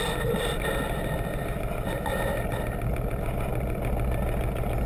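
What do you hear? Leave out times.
Yacht's engine and 16-inch folding propeller heard underwater.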